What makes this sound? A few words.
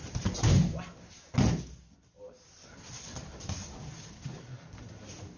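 body slam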